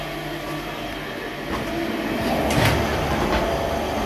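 Union XL8015E dry-cleaning machine running in manual mode: a steady mechanical hum that grows louder about two and a half seconds in, with a brief knock near three seconds in.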